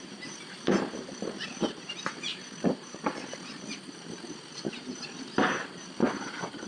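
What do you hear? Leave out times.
Crickets calling.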